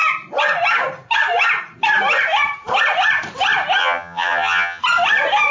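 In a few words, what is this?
dog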